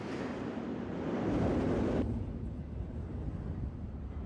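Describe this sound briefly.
Double-stack intermodal freight cars of a CN train rolling past: a steady rumble and clatter of steel wheels on the rails.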